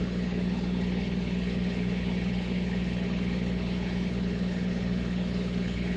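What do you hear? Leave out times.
An engine running steadily at a constant speed, with a strong even hum and no change in pitch.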